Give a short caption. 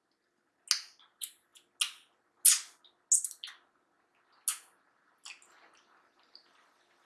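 Close-up crunching of fried chicken drumstick bones between the teeth: about a dozen sharp cracks and snaps at irregular intervals as the bone ends are chewed for the marrow.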